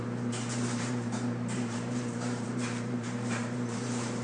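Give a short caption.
A steady low hum, with a few faint soft scuffles of two cats wrestling on carpet.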